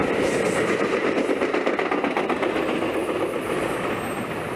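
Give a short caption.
NJ Transit commuter train of double-deck MultiLevel coaches approaching and passing at speed.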